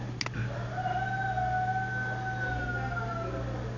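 A single sharp computer mouse click about half a second in, opening a menu. After it comes a faint, drawn-out pitched call that holds for about two seconds and falls away at the end, over a steady low electrical hum.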